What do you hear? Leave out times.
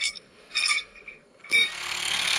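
Several sharp metallic clinks with a ringing tone.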